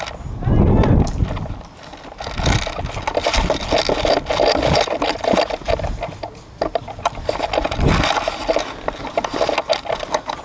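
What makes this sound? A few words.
footsteps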